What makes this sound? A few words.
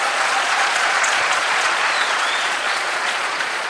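applause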